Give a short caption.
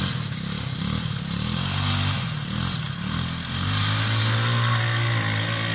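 TaoTao 150cc four-stroke ATV engine running under way, revving up and easing off several times.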